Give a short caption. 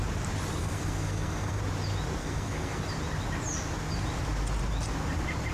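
Background ambience: a steady low rumble with faint, scattered small bird chirps.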